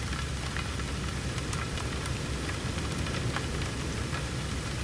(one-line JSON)
{"title": "Oxnard Beach - Sand running through dredging tube", "date": "2019-03-01 08:00:00", "description": "Dredging ship HR Morris was stationed outside of Oxnard and the outlet pipe was run across the beach. This is the sound of sand and rocks running through the tube.", "latitude": "34.16", "longitude": "-119.23", "altitude": "2", "timezone": "America/Los_Angeles"}